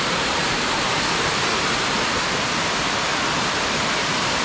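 Water pouring over a low weir into a shallow river, a loud, steady rush.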